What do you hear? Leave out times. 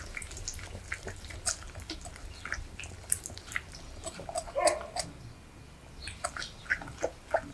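Wire whisk stirring melted dark chocolate into egg yolks in a glass bowl: irregular wet, sticky clicks and taps of the wires against the glass, over a low steady hum.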